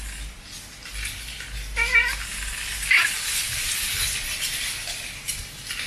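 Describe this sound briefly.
Siamese cats play-fighting.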